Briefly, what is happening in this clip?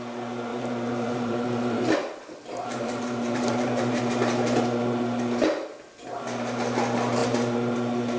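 Commercial vegetable cutting machine running with a steady motor hum and the rattle of its disc slicing leafy greens.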